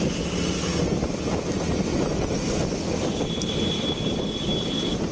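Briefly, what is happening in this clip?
Commuter motorcycle engine running as the bike accelerates through traffic, with wind rushing over the microphone that grows as the speed climbs.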